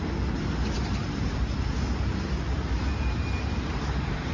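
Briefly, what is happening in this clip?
Steady traffic noise from the surrounding city roads: a low, even rumble.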